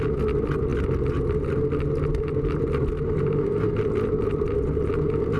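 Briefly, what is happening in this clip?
Snowmobile engine running under way along a trail.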